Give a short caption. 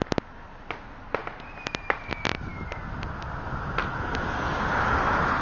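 Fireworks going off: scattered sharp bangs and crackles at irregular intervals.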